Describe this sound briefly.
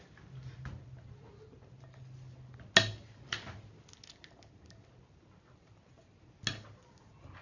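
A spoon stirring a salad of chopped fruit, boiled potato and corn in a glass bowl, knocking sharply against the glass a handful of times.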